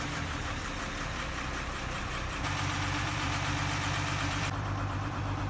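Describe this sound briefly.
A trawler's inboard diesel engine idling steadily in neutral after warming up, the rebuilt Paragon transmission not yet put in gear.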